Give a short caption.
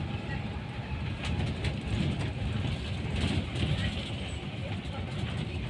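Bus running on the road, heard from inside the cabin: a steady low rumble of engine and road noise with light rattles.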